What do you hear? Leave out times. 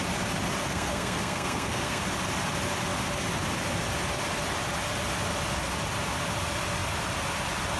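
Automatic tunnel car wash equipment running.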